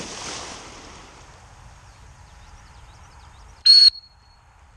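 A Labrador retriever's leap into a pond: splashing water dying away over about a second. About three and a half seconds in comes one short, shrill blast on a dog-training whistle, the single-blast stop signal to the swimming retriever in a single-T drill.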